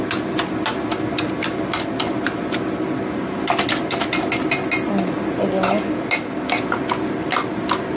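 Wire whisk striking and scraping a stainless steel bowl as it mashes boiled sweet potato, an irregular clatter of sharp metal clicks a few times a second, thickest about three and a half seconds in.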